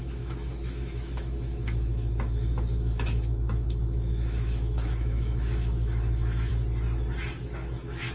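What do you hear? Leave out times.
A spoon stirring oatmeal in a saucepan of boiling water.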